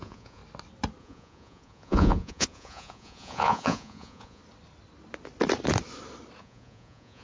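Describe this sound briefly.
Irregular clicks, scrapes and rustles close to the microphone.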